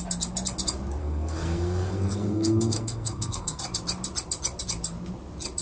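Chunking shears (wide-toothed grooming scissors) snipping rapidly through a West Highland terrier's head coat, about eight snips a second, in three quick runs with short pauses between.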